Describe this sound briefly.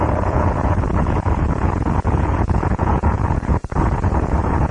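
Car interior noise while driving.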